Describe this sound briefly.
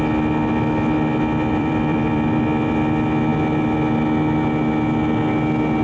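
Airbus A321's CFM turbofan engines at climb power just after takeoff, heard inside the cabin over the wing: a steady loud rush with several constant whining tones, unchanging in level.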